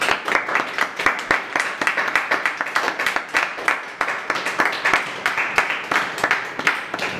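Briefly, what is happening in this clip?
Audience clapping.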